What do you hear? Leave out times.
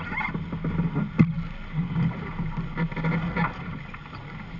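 Water rushing and splashing along the hull of a Melges 24 racing sailboat under way, with wind buffeting the microphone.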